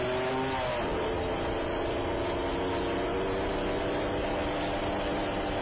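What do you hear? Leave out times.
An engine pulled hard at high revs.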